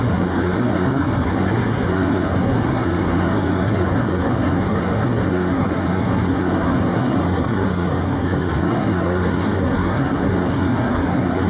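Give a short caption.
Steady low mechanical rumble with a constant hum underneath.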